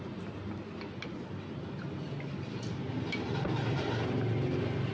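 Wooden spoon knocking and scraping soaked sago pearls off a ceramic bowl into a pot of boiling water, with a few light ticks and one sharp knock about three and a half seconds in, over a low steady rumble.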